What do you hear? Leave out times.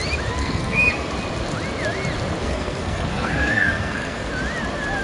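Steady rain falling on a wet paved courtyard.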